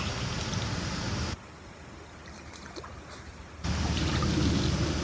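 Fishing reel being cranked to retrieve a lure, a faint steady whir in two stretches with a pause of about two seconds between them.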